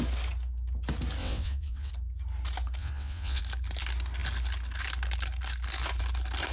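A trading-card pack wrapper being torn open and crinkled by hand, in irregular rips and rustles, over a steady low hum.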